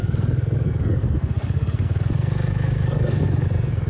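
Tata Safari Storme's diesel engine running at low revs with a rapid, steady low throb as it crawls through mud. A voice is faintly heard over it.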